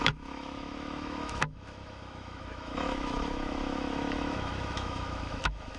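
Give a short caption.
Suzuki DR650SE's single-cylinder four-stroke engine running on a dirt trail.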